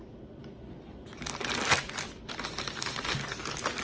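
Plastic shipping mailer crinkling as it is handled and pulled open, starting about a second in and growing louder toward the end.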